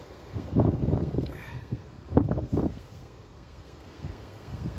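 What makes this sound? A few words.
wind noise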